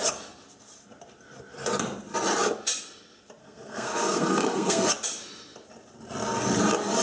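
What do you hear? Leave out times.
A steel scriber scratching layout lines into the non-stick coating of a metal pie pan along a steel rule, in repeated scratching strokes, with light clicks of the rule against the pan.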